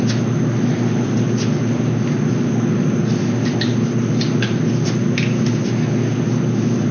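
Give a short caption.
A steady mechanical drone with a constant faint high whine, over which small clicks and metallic taps come and go as a threaded pipe fitting is handled, taped and screwed tight.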